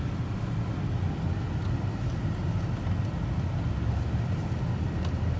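Steady low rumble of engine and road noise inside a pickup truck's cabin.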